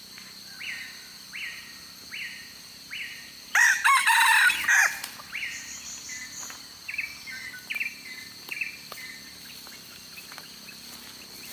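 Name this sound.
rooster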